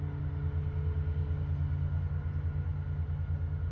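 Steady low mechanical drone of a running motor or engine, with a fast, even throb and a few fixed humming tones above it.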